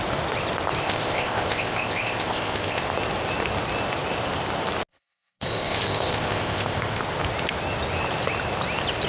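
Steady rain falling on grass and leaves, with raindrops ticking sharply close by. A faint, short, hooked chirp repeats in the background in two runs. The sound cuts out completely for about half a second near the middle.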